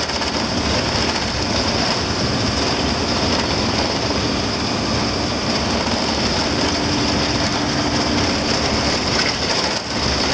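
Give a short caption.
A bus driving on an unpaved gravel road, heard from inside the cab: a steady engine drone mixed with the constant noise of tyres on the gravel surface.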